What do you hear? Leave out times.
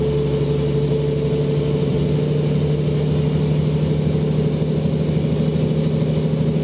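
Mercedes O405N city bus under way, heard from inside the cabin: the OM447h six-cylinder diesel's steady drone with a high whine from the ZF 5HP-500 automatic gearbox. The whine holds a nearly steady pitch, wavering slightly.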